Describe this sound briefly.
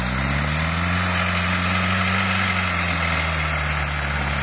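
Small home-built tractor's engine running at low revs.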